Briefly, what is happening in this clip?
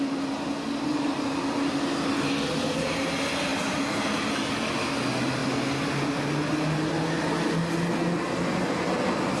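Munich U-Bahn A-type train pulling out of an underground station, its traction motors whining up in pitch as it gathers speed over a steady rumble of wheels on rail, with some wheel squeal, echoing in the tiled station.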